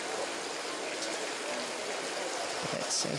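Steady, even hiss of running water from the diving pool, with one brief word of commentary near the end.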